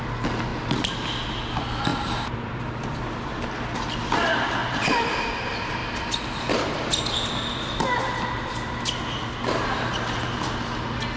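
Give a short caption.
A tennis rally on an indoor hard court.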